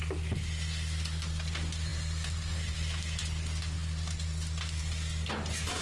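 Wood fire burning in a flashover training container, crackling with many sharp pops over a loud, steady low rumble.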